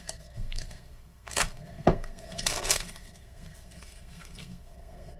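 Wrapper of a 2020 Topps Gypsy Queen baseball card pack being torn open by gloved hands: several short rips and crinkles in the first three seconds, the loudest a sharp snap about two seconds in, followed by a longer rip.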